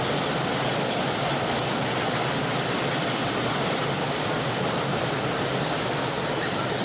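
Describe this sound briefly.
A distant freight train of container wagons rolling away, its steady rumble slowly fading.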